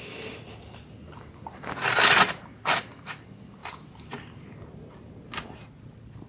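A dog eating bread and fried egg from a plastic tray: biting and chewing, loudest in a half-second crunch about two seconds in and a shorter one just after, then scattered short clicks of chewing.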